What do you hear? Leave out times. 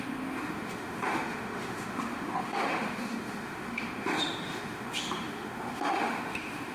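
Tennis balls struck by rackets in a baseline rally on a hard court.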